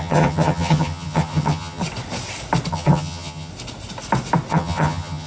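A gloved hand patting and pressing chiko, a crumbly mix of besso flour and spiced butter, flat into a glass pie dish: a run of soft, irregular pats and taps, with a pause of about a second past the middle.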